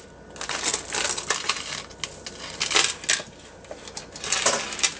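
Costume jewelry clinking and jangling as hands rummage through a plastic bag of metal chains, beads and pearls, with irregular clusters of small clicks and the bag's plastic crinkling.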